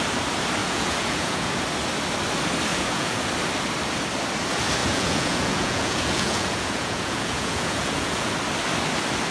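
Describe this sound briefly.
Surf breaking on a sandy beach.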